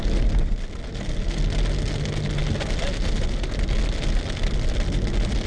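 Rain striking a car's windshield and roof, heard from inside the cabin as dense fine ticking, over the steady low rumble of the moving car.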